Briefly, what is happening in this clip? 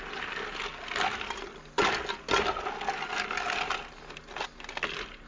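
Ice cubes clinking and rattling as they are scooped from an ice bucket with a small cup and dropped into a stainless steel tumbler of hot coffee: a dense run of sharp clinks and knocks throughout.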